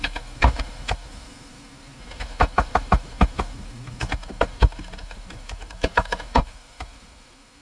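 Typing on a computer keyboard: faint keystrokes in several short runs, with a few louder key presses, stopping about two thirds of the way through.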